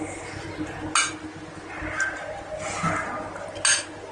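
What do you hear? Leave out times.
A utensil clinking several times against a glass batter bowl and a ceramic plate while chicken pieces are dipped in egg batter and coated in flour.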